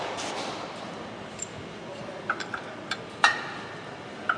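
A bolt and steel suspension parts clinking together as a bolt is fitted into the top of a steering knuckle. After a short rustle at the start come a handful of sharp metallic taps, some with a brief ring: the loudest is about three and a half seconds in, and a quick cluster of taps comes near the end.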